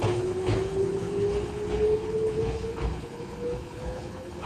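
Hankyu electric train accelerating: its traction-motor whine climbs steadily in pitch, over a low rumble. Wheels clack over rail joints twice near the start and once near the end.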